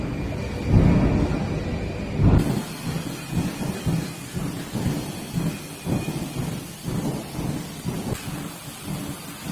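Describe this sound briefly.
HSG G6025A laser cutting machine cutting stainless steel sheet.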